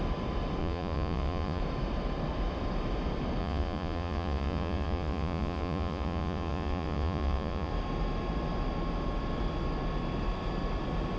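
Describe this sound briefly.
Jet-powered semi truck's jet turbine running while the truck sits still: a loud, steady rush with a high whine that slowly rises in pitch.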